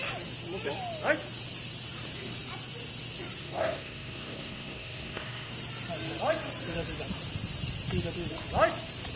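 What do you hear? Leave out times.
Steady high-pitched chorus of summer cicadas.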